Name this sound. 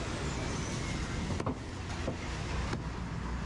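road traffic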